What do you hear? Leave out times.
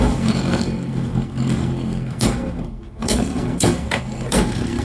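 Two Beyblade X spinning tops whirring in a plastic stadium, a steady drone broken by many sharp clacks as they collide with each other and the stadium walls.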